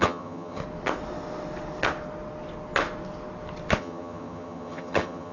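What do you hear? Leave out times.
An oracle card deck shuffled by hand.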